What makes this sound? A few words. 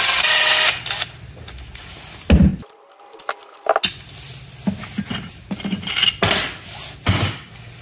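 impact driver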